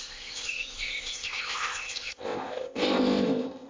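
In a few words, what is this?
tiger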